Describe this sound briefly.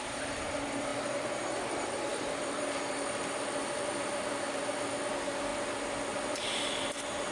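Steady mechanical shop hum.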